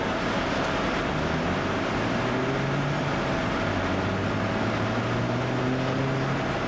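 Volvo hydraulic excavator's diesel engine running under load as it works its demolition arm, its low note rising and falling, over a steady whine.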